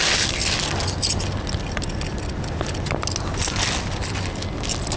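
A thin plastic bag rustling in the hands at the start, then a few faint clicks and taps from handling, over a steady low background hum.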